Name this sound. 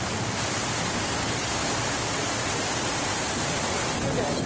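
sea water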